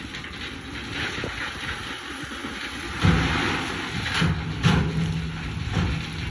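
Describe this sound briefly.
Dump truck tipping a load of crushed rock: gravel sliding and pouring out of the raised bed with a steady hiss while the truck's diesel engine runs.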